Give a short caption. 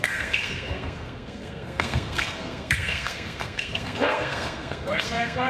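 Fencers' feet thudding and stamping on a metal piste in a large hall, over background voices.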